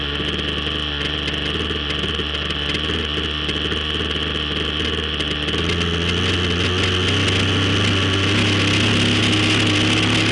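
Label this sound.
model engine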